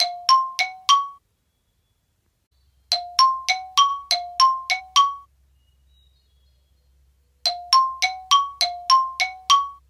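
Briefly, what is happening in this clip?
A short figure of quick, ringing bell-like notes, about seven to a phrase on two or three pitches.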